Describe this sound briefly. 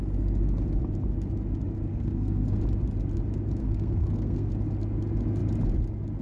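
Steady low rumble of a Wuling Confero MPV driving on a wet road: engine and tyre noise heard from inside the cabin.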